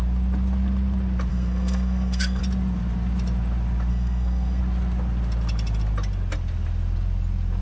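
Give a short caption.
Jeep engine working at low speed over a rutted off-road trail, its revs rising and falling, with scattered knocks and creaks from the vehicle.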